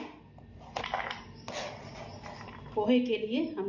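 Kitchen knife knocking and scraping on a plastic chopping board while vegetables are cut: three sharp strokes in the first two seconds, then a woman's voice near the end.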